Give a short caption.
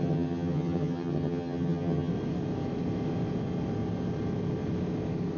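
Boeing 777-300ER's GE90-115B turbofan engines at climb power, heard inside the cabin: a loud, steady drone with several steady tones running through it.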